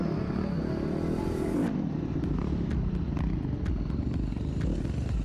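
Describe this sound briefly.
Dirt bike engine heard on board the rider's own machine, revving up and down as it rides a rough forest trail. Clatter and knocks come from the bike going over bumps.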